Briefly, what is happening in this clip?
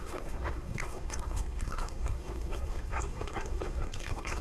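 Close-miked eating: biting and chewing spicy braised beef feet, gnawing meat and gelatinous skin off the bone, a dense run of small clicks and smacks with no pause.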